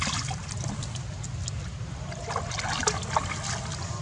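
Water splashing and trickling as young macaques swim in a shallow pool and climb out onto the stone, dripping. The splashes come in short crackly clusters in the first second and again around three seconds in, over a steady low rumble.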